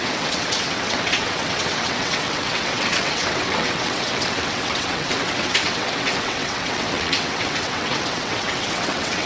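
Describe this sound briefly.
Steady rain falling on broad leaves.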